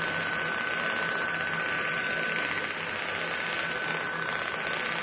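ASMI (Advanced Spinal Mobilisation Instrument) handheld mobilisation head running against a patient's back: a steady mechanical buzz with a constant high-pitched whine.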